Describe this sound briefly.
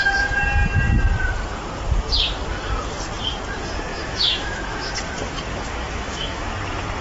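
Small songbirds chirping in the background.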